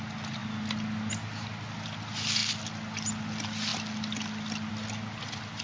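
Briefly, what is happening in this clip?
Dog lapping and slurping water from a puddle in the grass, in irregular wet bursts, with rustling of grass and leaves around her muzzle.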